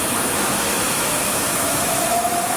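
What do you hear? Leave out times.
Steady, loud machinery noise of a sheet-metal stamping press line running, an even din with no distinct strokes standing out.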